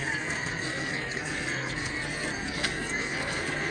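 Heavy truck diesel engine running steadily under load as a loaded rig is hauled through deep mud, with a constant high whine over the engine.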